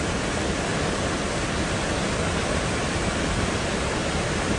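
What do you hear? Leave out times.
Small mountain waterfall pouring over rocks into a pool: a steady rushing of falling water.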